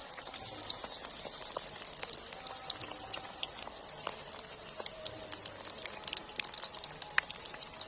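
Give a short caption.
Battered quail pieces deep-frying in hot mustard oil in a kadhai.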